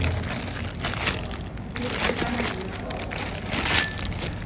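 Plastic courier mailer bag crinkling and rustling as it is handled and turned over, in irregular crackles, the sharpest about three and a half seconds in.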